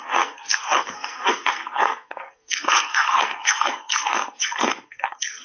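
Refrozen block ice coated in matcha powder being bitten and chewed: a quick run of sharp crunches, with a brief pause about halfway through.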